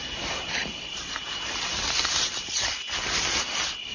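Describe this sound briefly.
Night insects trilling steadily on one high pitch.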